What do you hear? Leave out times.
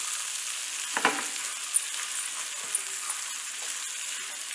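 Green tomato slices, dals and chillies sizzling steadily in hot oil in a nonstick pan while a spatula stirs them, with short scrapes and knocks of the spatula against the pan.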